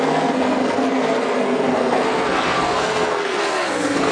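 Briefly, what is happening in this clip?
A pack of NASCAR stock cars with V8 engines running at speed, the engines of many cars sounding together.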